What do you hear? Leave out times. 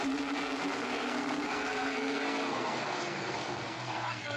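A field of modified race cars' engines racing around an oval track. The sound swells and fades as the pack comes past and goes round the turns.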